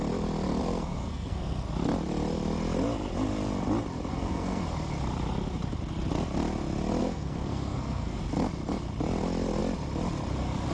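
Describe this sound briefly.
Yamaha dirt bike engine heard on board while being ridden hard, its pitch rising and falling constantly with throttle and gear changes.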